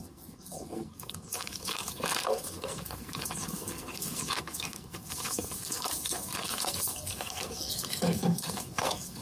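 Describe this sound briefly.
A young German shepherd chewing and tearing at an empty cardboard tea box, with irregular crunching and crinkling of cardboard and paper.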